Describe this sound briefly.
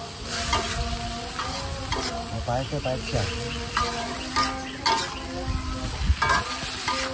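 Metal spatula scraping and knocking irregularly against a wok as vegetables are stir-fried, with hot oil sizzling underneath.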